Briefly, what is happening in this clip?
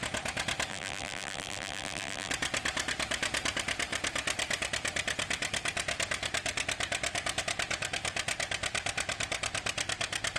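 John Deere G's two-cylinder engine, bored and stroked, working under load as the tractor pulls a weight-transfer sled: a rapid, even exhaust beat held steady throughout.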